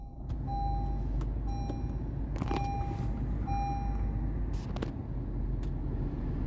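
2021 Acura ILX's 2.4-litre four-cylinder engine idling steadily just after a push-button start, while the seat-belt reminder chime rings about once a second, five times, then stops.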